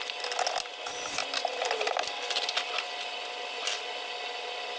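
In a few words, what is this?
laptop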